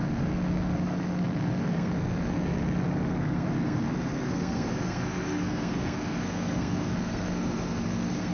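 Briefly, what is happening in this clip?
Machinery of a PE film washing and recycling line running steadily.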